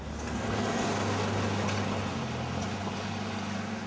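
Vehicle noise: a rushing sound that swells about a second in and slowly fades, over a steady low hum.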